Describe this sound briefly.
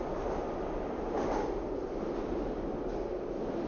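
A 10-car BART Fleet of the Future train pulls out of an underground station into the tunnel: a loud steady rumble of wheels on rail.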